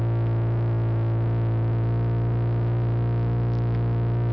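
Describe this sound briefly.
1993 Ford Ranger's 3.0-litre V6 with automatic transmission, heard loud from inside the cab, working at full throttle up a steep hill.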